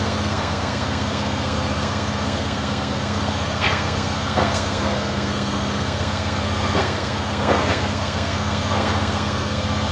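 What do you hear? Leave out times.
EZ Boardwalk 40 sawmill's engine running steadily, with a dozen or so scattered sharp knocks and clanks of metal and wood as the log and mill are handled.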